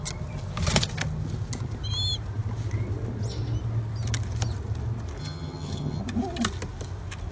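Rock pigeons in a nest box: a low, drawn-out hooting coo with a brief low call near the end, two short high squeaks about half a second and two seconds in, and a sharp tap about half a second in among faint rustling of nest material.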